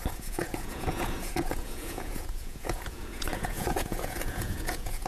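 Baseball trading cards being flipped through by hand: stiff card stock sliding and snapping against the stack in a run of quiet, irregular clicks.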